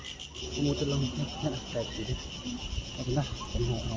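Insects chirping in a steady, evenly pulsing high drone, with low voices coming in about a second in.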